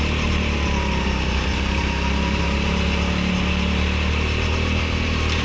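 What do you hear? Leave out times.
Go-kart engine running hard with a steady drone.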